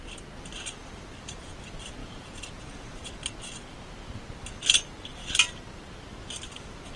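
Stones and a metal digging tool clinking and scraping in rocky wet sand: scattered short clicks, the two loudest about five and five and a half seconds in.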